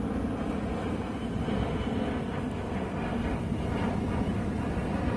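Jet airliner engines passing overhead, heard as a steady low rumble that grows slightly louder.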